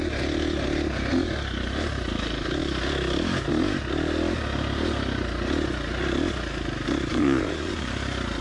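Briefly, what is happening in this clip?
2023 KTM 350 XC-F, a single-cylinder four-stroke dirt bike, being ridden, its engine note rising and falling with the throttle, with frequent knocks and rattles.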